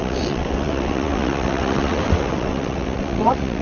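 Wind buffeting the microphone: a steady, rumbling rush of noise.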